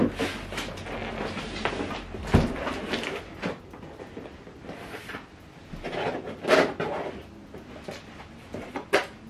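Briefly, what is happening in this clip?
Cardboard soundbar box being handled and its packing tape slit open with a pen: irregular scrapes, rustles and knocks.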